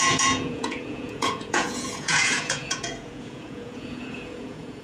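Metal spoon clinking and scraping against a stainless steel pot while stirring thick tomato sauce: several sharp clinks and a short scrape in the first three seconds.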